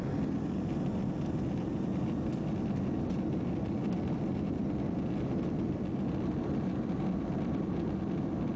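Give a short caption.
Jet airliner cabin noise during a fast runway roll: the engines running at high thrust over the rumble of the wheels on the runway, heard through the cabin. It is a loud, steady roar that begins abruptly and does not change in pitch.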